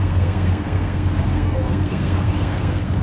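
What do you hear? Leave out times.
A boat's engine running at a steady low hum, with wind buffeting the microphone and the wash of water along the hull.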